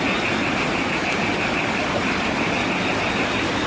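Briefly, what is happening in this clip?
Steady rainforest ambience: an even hiss.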